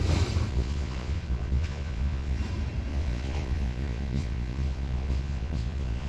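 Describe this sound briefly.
Coal cars of a freight train rolling past close by: a steady low rumble of steel wheels on rail with a clattering hiss.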